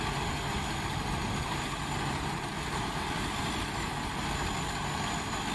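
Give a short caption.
Sakpatana rice combine harvester running steadily under load as it cuts and threshes rice, a constant low engine hum with a thin high whine that wavers slightly in pitch.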